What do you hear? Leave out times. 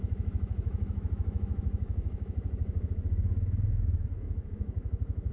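Auto-rickshaw's small engine running steadily with a dense, fast low rumble.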